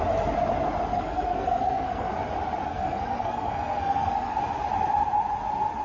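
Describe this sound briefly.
Interior of a CSR Sifang C151A metro train running on the track: the rumble of wheels and running gear under a clear electric traction-motor whine.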